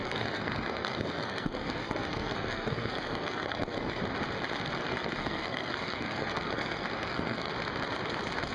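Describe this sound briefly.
Dense, unbroken crackle of countless firecrackers and fireworks going off across a city, merging into one steady wash of noise with a few louder bangs standing out.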